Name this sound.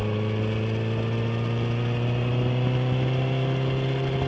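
motorcycle engine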